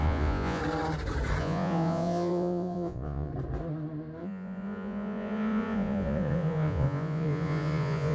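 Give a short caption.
A rally car's engine at full throttle on a tarmac stage through a hairpin. It revs up through the gears with a drop in pitch at each shift, falls away under braking into the bend.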